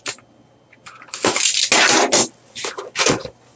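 Plastic shrink wrap on a trading card box is slit with a box cutter and pulled off, and the box lid is opened. It makes short crinkling, scraping and rustling noises, loudest in a cluster about one and a half seconds in.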